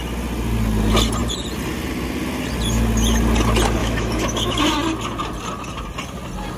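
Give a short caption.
Crawler bulldozer's diesel engine running under changing load, its note shifting several times, with metallic squeals and frequent clanks from the machine working.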